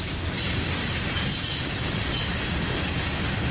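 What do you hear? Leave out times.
Freight train rolling past: covered hopper and autorack cars clattering steadily over the rails, with brief high wheel squeals coming and going.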